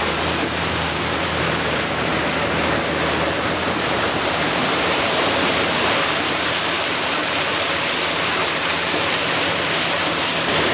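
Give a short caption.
Rexworks Maxigrind 460G horizontal grinder grinding pallets: its Cat 3406 turbo diesel runs steadily under load with a low hum, under a dense hiss and patter of wood chips pouring off the discharge conveyor.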